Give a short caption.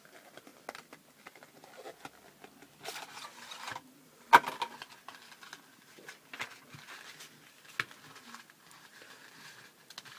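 Plastic earbud packaging being handled: scattered light taps, clicks and rustles.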